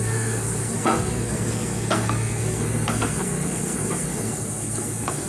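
A silicone spatula stirring thick vegetable sauce in a stainless steel pan, knocking and scraping against the pan about once a second, over steady sizzling and a low hum.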